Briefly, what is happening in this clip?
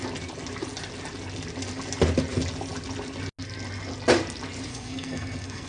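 Spiced mutton biryani liquid simmering and bubbling in an open aluminium pressure cooker on a gas burner, over a steady low hum.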